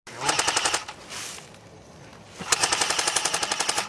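Airsoft rifle firing on full auto in two bursts of rapid, evenly spaced shots, about fifteen a second: a short burst about half a second in and a longer one of over a second near the end.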